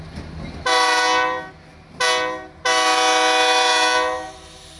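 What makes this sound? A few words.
diesel locomotive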